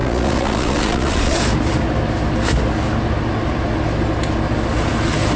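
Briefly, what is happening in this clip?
Handling noise as items are moved about while one storage caddy is swapped for another.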